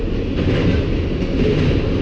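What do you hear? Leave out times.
Freight cars of a CN manifest train rolling past: a steady low rumble of steel wheels on rail.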